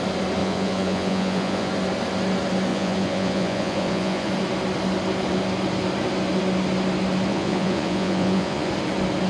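Panasonic CS-YN9TKJ split air conditioner indoor unit running, its fan blowing a steady rush of air, with a steady low hum that stops about a second before the end.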